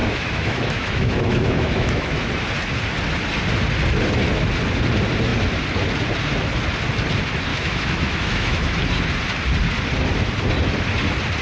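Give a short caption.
Steady rain falling, with low rolls of thunder rumbling through it again and again.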